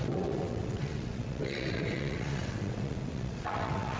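Pause in a large hall: a low steady room hum with a few faint, brief shuffles and rustles of people moving and settling, one just after the start, one about one and a half seconds in and one near the end.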